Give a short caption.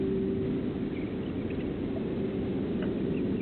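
Backyard chickens making faint scattered short calls and clucks over a steady low hum, heard through a Ring Spotlight security camera's narrow-band microphone.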